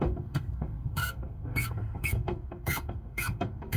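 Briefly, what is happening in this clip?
Phillips screwdriver turning a screw out of a plastic door trim panel.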